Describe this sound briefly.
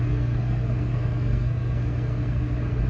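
Steady low mechanical hum with a faint higher tone above it, unchanging in pitch and level.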